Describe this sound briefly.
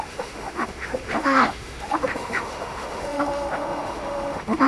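A flock of domestic ducks, mostly Indian Runners, quacking in many short calls that come in quick runs, with a longer drawn-out call now and then.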